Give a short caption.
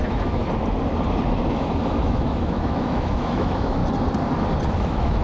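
Shantui crawler bulldozer's diesel engine running hard with a continuous metallic clatter from its steel tracks as the blade pushes rock and earth.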